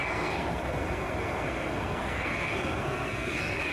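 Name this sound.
jet airliner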